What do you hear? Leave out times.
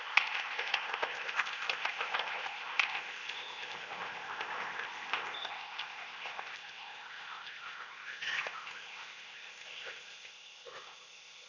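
Chana-dal and banana-flower vada patties deep-frying in hot oil.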